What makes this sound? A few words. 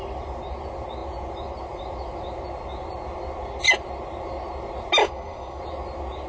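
bird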